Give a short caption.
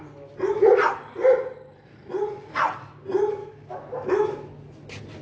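A dog in a wire crate barking repeatedly.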